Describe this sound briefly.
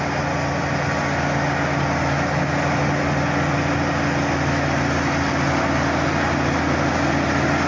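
Shantui crawler bulldozer's diesel engine running steadily under load while pushing soil.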